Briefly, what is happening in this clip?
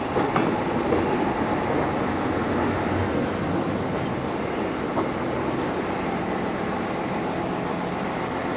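Rack railway railcar running through curves.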